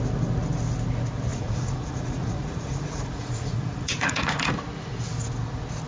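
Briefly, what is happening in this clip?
Felt-tip marker scratching on paper in short, faint strokes.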